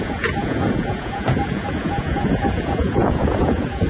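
Wind buffeting the microphone over car engines running at low speed, with a few short knocks and some voices.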